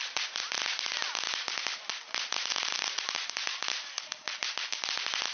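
Ground fireworks fountain crackling: a dense, irregular run of sharp cracks, many a second, with a brief lull near the end.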